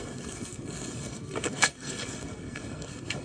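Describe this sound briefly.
A propane heater running with a steady low rushing noise, with a few light knocks and rustles of cardboard parts boxes being handled.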